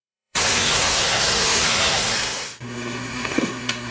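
A loud burst of static-like hiss, about two seconds long, fading out. It gives way to quieter room sound with a steady low electrical hum and a couple of faint clicks.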